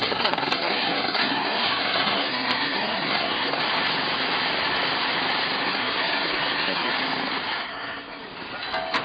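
QT4-26 concrete block making machine running its vibration cycle, a loud steady buzzing rattle with a constant hum as the mould is shaken to compact the concrete into a block. It dies down about seven and a half seconds in, followed by a short sharp clank near the end.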